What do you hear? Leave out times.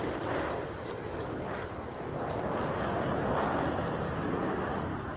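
Blue Angels F/A-18 Hornet jets passing.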